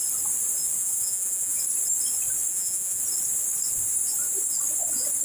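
Steady high-pitched insect chorus of tropical forest, with faint short chirps repeating through it.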